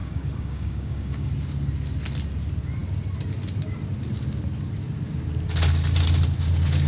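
Leaves and stems rustling in garden undergrowth, with scattered light ticks. The rustling turns louder and busier for the last second and a half.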